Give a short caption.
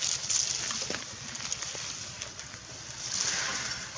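Dry fallen leaves rustling and crackling, swelling louder several times.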